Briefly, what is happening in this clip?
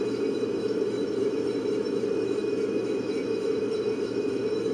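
Hot-air blower of a fluid bed coffee roaster running steadily.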